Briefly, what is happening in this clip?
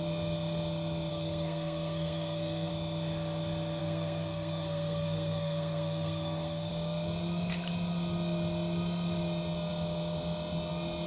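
Electric potter's wheel motor running at a steady speed.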